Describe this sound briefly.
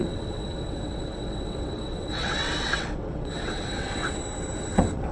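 3D-printed plastic pump housings being handled, rubbing and knocking, over a steady high-pitched whine that breaks off several times.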